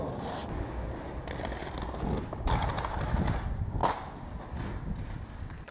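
Inline skate wheels rolling on stone paving under a steady low rumble, with a sharp clack about two and a half seconds in and another about four seconds in as skates strike the stone.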